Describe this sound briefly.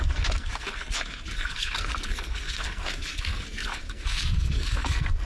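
African wild dogs drinking and wading at a shallow waterhole: irregular small splashes and laps of water.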